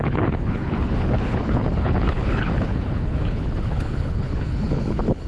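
Wind buffeting the microphone on a moving mountain bike ride, with frequent short knocks and rattles from the bike on rough trail.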